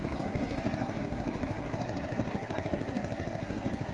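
A small engine running steadily at an even idle, with a rapid regular throb.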